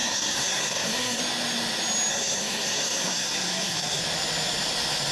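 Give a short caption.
Ghia Streamline X Gilda's AiResearch gas turbine running over a steady rush of air.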